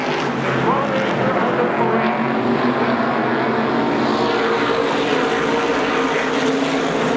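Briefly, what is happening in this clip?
A pack of SK Modified race cars running together at speed, many small-block V8 engines overlapping and rising and falling in pitch as the field passes through the turn.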